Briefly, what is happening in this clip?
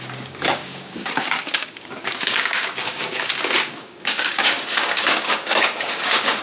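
Plastic bags and food containers rustling, crinkling and clattering as they are handled and moved about in a refrigerator.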